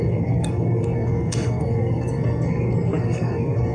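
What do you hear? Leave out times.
Steady low mechanical drone with a faint even hum, from running rooftop machinery, with a few light metallic clicks from the fan housing and wiring being handled.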